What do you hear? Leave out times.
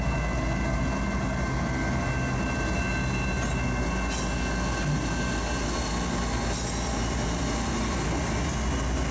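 CN freight train rolling through a level crossing: a steady loud rumble of the cars passing.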